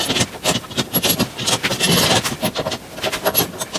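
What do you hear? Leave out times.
Steel bar clamps being laid across and fitted to a glued pine bed headboard on a concrete floor: irregular metal clanks, knocks and scraping as the clamps are positioned and tightened.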